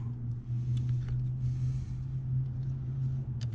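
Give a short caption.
A steady low hum with a few light clicks of tools being handled.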